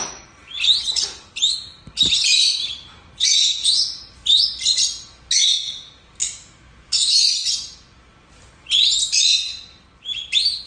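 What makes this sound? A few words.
lovebird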